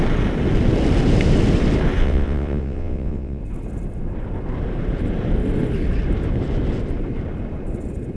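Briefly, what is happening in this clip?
Wind rushing over the microphone of a camera carried by a tandem paraglider in flight.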